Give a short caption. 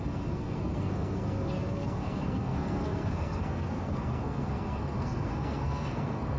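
Steady road and engine rumble of a moving car, heard from inside the cabin.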